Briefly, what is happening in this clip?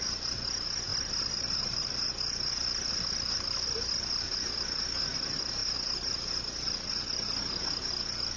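Crickets chirping in a steady chorus, a continuous finely pulsing high trill.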